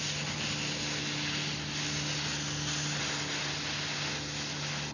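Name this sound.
steam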